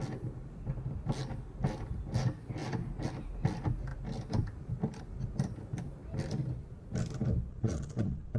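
Sharp metallic clicks, two or three a second, of a small socket ratchet working the nut that holds a wiper arm onto its spindle.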